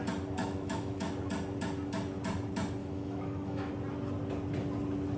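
Sharp, evenly spaced taps, about three a second, which stop about three seconds in, over a steady hum.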